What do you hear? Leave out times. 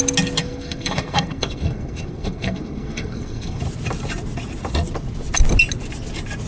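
Small metallic clicks and scrapes of an adjustable wrench and a screw extractor (easy-out) working a corroded bolt loose from a metal deck-rail fitting.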